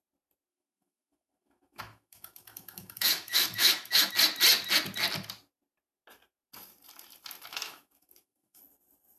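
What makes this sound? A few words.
cordless drill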